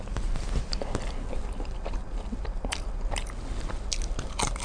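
Close-up bites and chewing of a breaded fried chicken strip, with crisp crunching clicks that come thickest around two and a half seconds in and again near the end.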